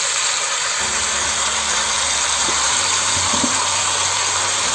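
Pig's trotters and vegetables sizzling steadily in hot olive oil in a pot, with a low hum underneath.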